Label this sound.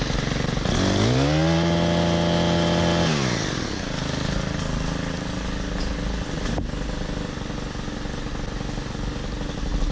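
hedge trimmer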